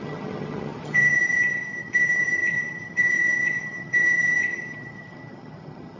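Samsung MS23K3513AW microwave oven's running hum stops about a second in, then it beeps four times at one high pitch, each beep about half a second long and a second apart: the end-of-cooking signal.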